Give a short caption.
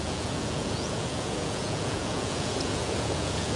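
Steady low rumbling outdoor ambience with no distinct events, with a few faint high chirps over it.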